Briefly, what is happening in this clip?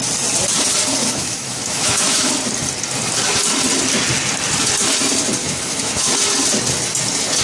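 Vertical snack packing machine with a measuring-cup filler running through its cycle.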